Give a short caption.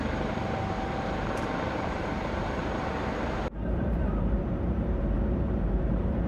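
Steady engine noise with a low hum.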